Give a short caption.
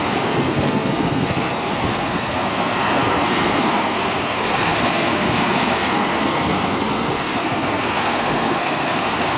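Ocean surf breaking and washing up the shore in a steady wash of noise.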